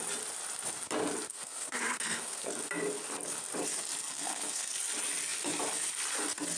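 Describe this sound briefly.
Mashed boiled potato being stirred into onion-garlic-chilli masala frying in oil in a metal kadai. A steady sizzle runs under repeated scrapes and knocks of a perforated metal spatula against the pan.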